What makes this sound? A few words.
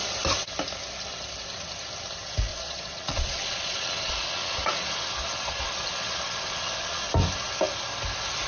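frying meat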